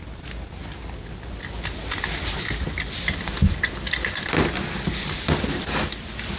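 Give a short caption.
Cat crunching Greenies dental cat treats.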